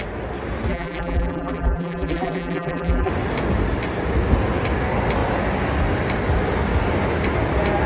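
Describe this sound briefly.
Steady outdoor road traffic noise: a continuous low rumble of passing vehicles.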